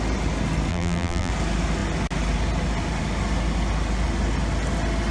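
Hot water poured from a pot, splashing onto icy concrete steps, over a steady low rumble of outdoor noise.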